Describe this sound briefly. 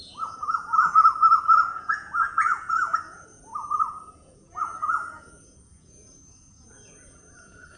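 A small songbird calling in quick, chattering phrases of up-and-down chirps.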